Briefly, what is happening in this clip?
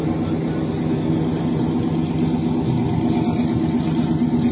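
A 1956 Ford F-100 pickup's swapped-in Buick V8 engine running steadily.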